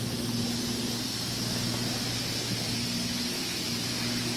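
Steady outdoor background hiss with a low, even hum underneath, the hum's upper line fading in and out.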